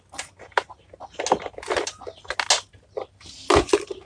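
Scattered clicks, scrapes and rustles of things being handled and rummaged through, with one sharp knock a little before four seconds in.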